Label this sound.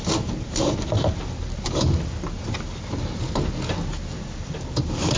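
dish rack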